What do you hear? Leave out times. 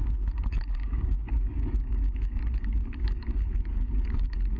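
Mountain bike rolling fast over a dirt singletrack: heavy wind rumble on the bike-mounted camera's microphone and tyre noise on dirt, with frequent small rattles and clicks from the bike over the bumps.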